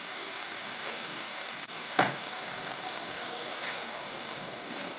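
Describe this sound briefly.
Peppers, onion and pesto sizzling in a non-stick frying pan, with knocks and scrapes of a wooden spoon and the pesto jar against the pan.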